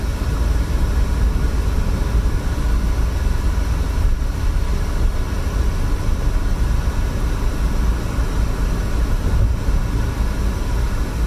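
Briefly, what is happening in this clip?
Steady tyre and engine noise of a car cruising on a highway, heard from inside the cabin, dominated by a deep low rumble.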